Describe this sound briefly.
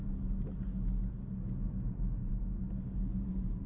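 Inside the cabin of a 2017 BMW 116d under way: its 1.5-litre three-cylinder diesel running with a steady drone over low road and tyre rumble.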